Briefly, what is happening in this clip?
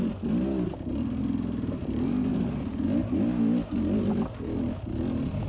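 Dirt bike engine running on a rough, rocky trail climb, its revs rising and falling with the throttle.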